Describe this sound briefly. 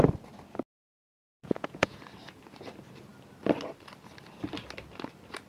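Sheet of paper being folded and creased by hand: irregular rustling and crinkling with small sharp clicks and taps, in busier clusters separated by quieter stretches.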